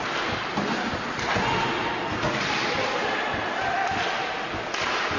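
Ice hockey play at the rink: repeated thuds and slams of the puck, sticks and players against the boards and glass, over a steady din with shouting voices.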